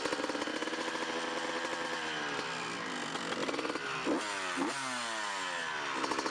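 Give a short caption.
Honda CR125 two-stroke motocross engines with full Pro Circuit exhausts, revved hard again and again, the pitch shooting up and falling back in quick sweeps.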